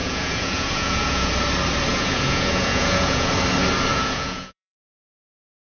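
Liquid butane rushing through a just-opened valve and lines of a closed-loop extractor: a steady hiss with a faint thin whistle that grows slightly louder, then cuts off abruptly about four and a half seconds in.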